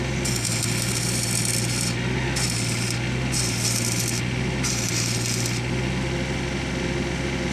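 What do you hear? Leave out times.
Electric arc welding on an excavator's track sprocket.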